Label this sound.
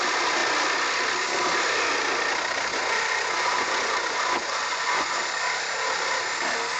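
reciprocating saw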